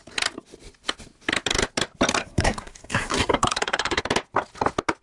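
Wooden mallet striking a narrow bench chisel into wood, a rapid run of sharp knocks: the round ends of machine-bored mortises being chopped square.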